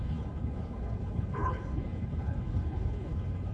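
Steady low city street and traffic noise, with one short vehicle horn toot about one and a half seconds in.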